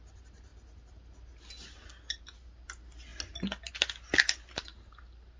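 Colored pencils clicking and scratching on paper: a run of short, faint clicks and scratchy strokes starting after a quiet first second or two, loudest about four seconds in.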